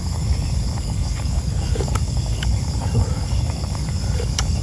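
Night chorus of crickets and other insects, a steady high-pitched chirring, over a low steady rumble, with a few faint clicks about two seconds in and near the end.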